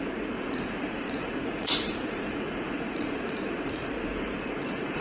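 Computer mouse clicking: one sharp, loud click about one and a half seconds in and several faint clicks scattered before and after it, over faint steady room noise.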